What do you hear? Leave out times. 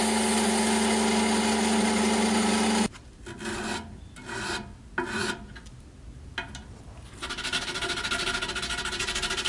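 Small benchtop band saw running steadily with its motor hum as a small piece of wood is fed through the blade.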